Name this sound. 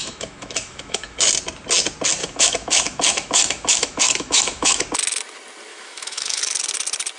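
screwdriver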